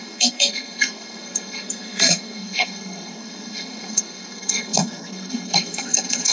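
Irregular clicks of computer keys and mouse buttons, spaced out at first, with the loudest single click about one and a half seconds in and a quick run of clicks near the end.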